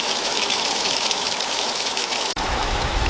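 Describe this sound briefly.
Small waterfall splashing onto rocks and into a shallow pool, a steady hiss like rain.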